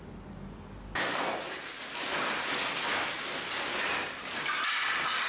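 Wooden offcuts tumbling and clattering onto a tiled floor as they are tipped out of a plastic bag, with the bag rustling. It starts suddenly about a second in, after a low steady hum.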